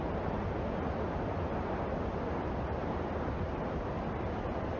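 Steady, even low rumbling noise with no distinct sounds standing out.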